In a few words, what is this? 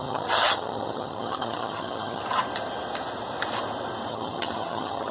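trowel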